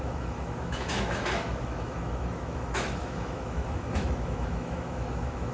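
Oven door opened and shut while a metal muffin tin is put in: a few separate clunks and clatters over a low steady background hum.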